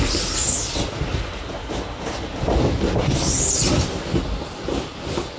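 Inflated vinyl whale creaking and squeaking as a person shifts his weight on it and rubs a hand over its skin, in two spells: a short one about half a second in and a longer, louder one around two and a half to three and a half seconds in.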